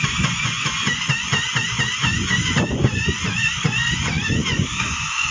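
Cordless drill boring into the timber of a wooden boat hull, its motor whine wavering up and down in pitch as the load changes, over a fast low pulsing.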